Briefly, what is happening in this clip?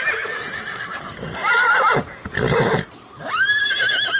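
Horse whinnies, one after another with short gaps.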